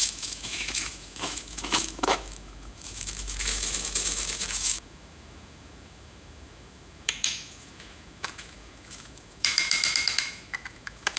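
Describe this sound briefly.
Small plastic containers of sequins and beads being handled over a glass dish.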